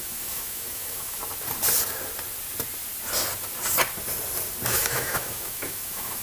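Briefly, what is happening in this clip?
Rubbing and scraping against freshly fitted coving as it is smoothed into place and excess adhesive is worked off the joint with hands and a brush. Short scrapes and light knocks come irregularly.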